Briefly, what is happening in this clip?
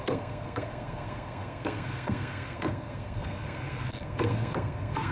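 Small mechanical clicks and ticks, about a dozen spread irregularly, some trailing short falling motor whirs like a small servo moving, over a steady low machine hum.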